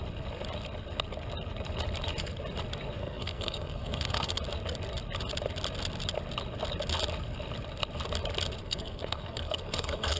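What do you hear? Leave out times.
Felt carbon 29er mountain bike ridden fast on an off-road trail. A steady wind rumble runs on the microphone, mixed with tyre noise and frequent small clicks and rattles from the bike.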